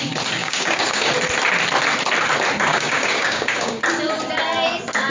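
A small audience applauding for about four seconds, with voices mixed in. The applause then dies down and speech begins.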